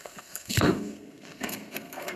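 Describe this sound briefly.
Footsteps and handling noise on rocky ground: scattered crunches and clicks.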